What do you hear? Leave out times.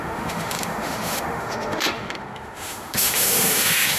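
A metal spoon stirring crushed malt into mash water in a stainless steel brewing pot, with scattered clinks and knocks of the spoon against the pot.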